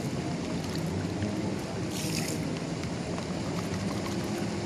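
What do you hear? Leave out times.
Steady low rumble of distant engine noise, with a few brief high hissing swishes over it.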